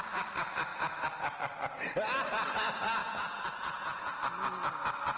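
Cackling laughter: a fast, even run of short pulses with rising and falling pitch.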